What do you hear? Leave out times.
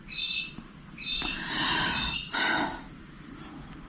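A bird calling.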